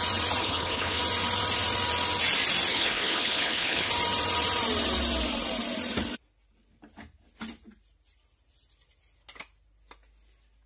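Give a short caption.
Homemade table saw running, its circular blade ripping thin wooden strips along the fence, a steady motor hum under the louder noise of the cuts.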